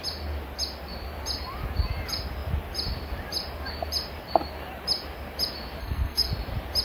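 High, short chirps repeating evenly about twice a second, over a low rumble of wind on the microphone.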